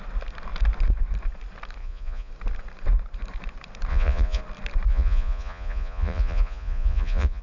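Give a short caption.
Wind buffeting the microphone on a fast mountain-bike descent over a wet, rocky dirt trail, with the Rockrider 9.1 bike rattling and its tyres clicking and knocking over stones throughout.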